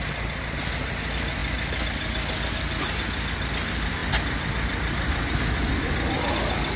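Renault Kangoo van's engine idling, a steady low rumble.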